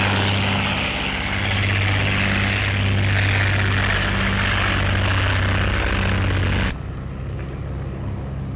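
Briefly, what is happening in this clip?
Flying boat's piston aircraft engines and propellers running at high power, a steady drone with a deep hum.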